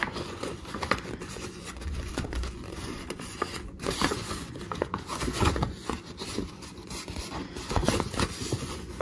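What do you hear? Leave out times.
A sheet of letter-size paper being folded and creased by hand along a grid of pleats: irregular crinkling and rustling as the sheet is bent, with short scrapes of fingers pressing the creases flat.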